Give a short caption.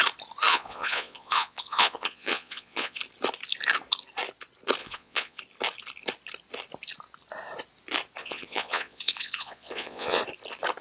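Close-miked eating of spicy fried noodles and luncheon meat: wet chewing with many mouth clicks and smacks.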